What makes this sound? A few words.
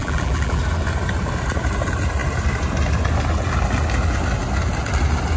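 engine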